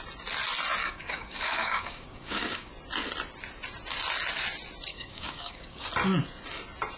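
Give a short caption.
Crunching and tearing of a thick, crusty deep-fried batter coating being bitten into and chewed, in irregular crackly bursts.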